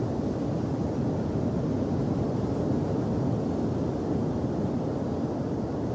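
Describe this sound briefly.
Steady rushing noise of wind on the microphone mixed with ocean surf breaking on the beach, with no engine or motor tone in it.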